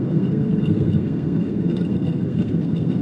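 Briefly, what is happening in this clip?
Boeing 737-700's CFM56 jet engines and airframe heard from inside the cabin during the landing roll.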